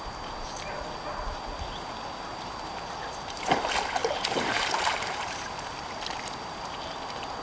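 A Canada goose dipping its bill into the pond water at the bank's edge, with a brief splash and slosh about three and a half seconds in that lasts a second or so, over a steady background hush.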